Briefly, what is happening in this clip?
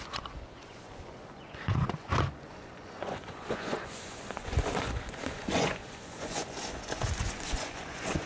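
A person scrambling through dry brush and leaf litter: irregular footsteps, rustling and crackling of dry plants.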